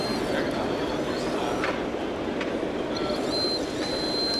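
Radio-controlled scale Volvo hydraulic excavator working: a thin, high, steady pump whine that stops just after the start and comes back about three and a half seconds in, over the loud steady din of a busy hall. A few light clicks sound in between.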